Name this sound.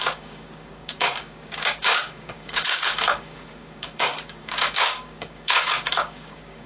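rifle bolt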